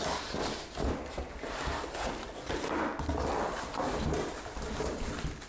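Handling noise from a bare DeWalt DCS331B 20V cordless jigsaw being turned over in the hands: irregular light knocks and clicks of its plastic housing. The motor is not running; no battery is fitted.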